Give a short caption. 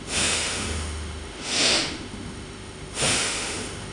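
A woman's powerful, rhythmic breathing during leg lifts.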